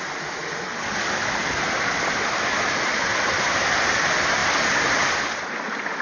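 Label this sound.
creek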